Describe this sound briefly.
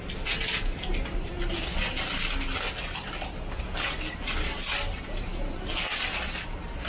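Supermarket background noise: a run of light clicks, clatters and rustles.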